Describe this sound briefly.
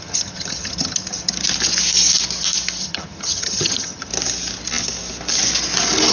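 A sheet of kami origami paper rustling and crinkling in the hands as a diagonal valley fold is folded and creased, with many small irregular crackles.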